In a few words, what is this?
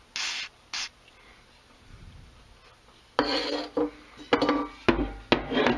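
aerosol spray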